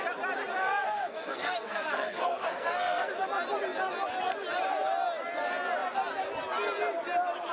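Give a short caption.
Ringside crowd of spectators shouting and talking at once, a dense, unbroken din of many overlapping voices.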